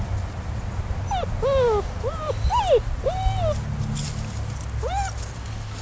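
German Shepherd puppies yipping and whining as they play-wrestle: a quick run of about five short, high, arching yelps starting about a second in, and one more near the end.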